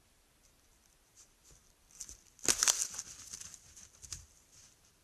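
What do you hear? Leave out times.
A wolf moving through snow and brush.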